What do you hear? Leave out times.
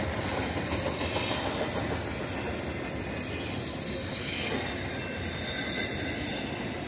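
Loaded double-stack container well cars of a freight train rolling past in a steady rumble of wheels on rail, with high-pitched wheel squeal that comes and goes.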